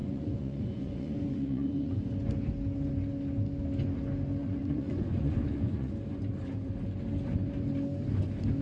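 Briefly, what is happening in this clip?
Kobelco SK330-10 crawler excavator's diesel engine and hydraulics running steadily under load, heard from inside the cab, with a steady drone and a whine that rises and drops back in stretches as the boom and bucket move. Scattered faint knocks run through it.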